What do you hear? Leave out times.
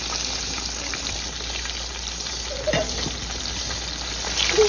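Breaded catfish pieces deep-frying in hot oil: a steady sizzle with fine crackling.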